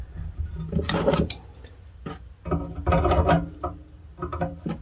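Pliers scraping and rubbing on a rusted nut on a cast-iron andiron leg held in a bench vise, in two short spells about a second in and about three seconds in, with a few clicks of metal on metal.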